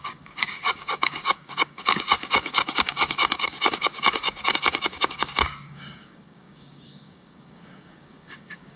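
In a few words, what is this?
knife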